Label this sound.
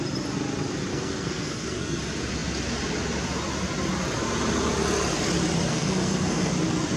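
traffic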